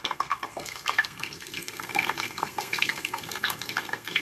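Meat-stuffed zucchini frying in hot vegetable oil in a pan, a steady sizzle dense with small sharp crackles as more zucchini are lowered in on a slotted spoon. The zucchini are being half-fried.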